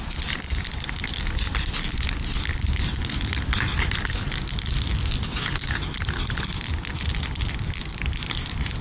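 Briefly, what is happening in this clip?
Aerosol spray-paint can hissing as blue paint is sprayed onto a wall, with a crackly, sputtering edge and a low rumble underneath.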